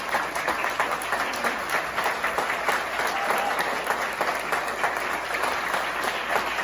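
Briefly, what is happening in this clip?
An audience applauding: many hands clapping steadily in a dense patter without a break.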